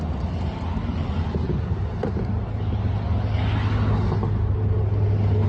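Hands being sprayed from a trigger spray bottle and rubbed together with a bar of soap, over a steady low rumble. A single sharp click comes about two seconds in.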